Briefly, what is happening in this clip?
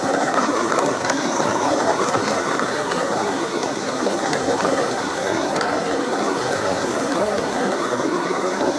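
Model Class 37 diesel locomotive and train running past on model railway track: a steady mechanical running sound with a few faint clicks from the track.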